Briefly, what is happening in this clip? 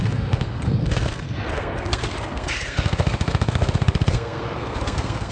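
Noisecore played by a guitar, drums and vocal trio: a continuous, dense wall of distorted guitar noise over rapid-fire drumming, with a few falling squeals.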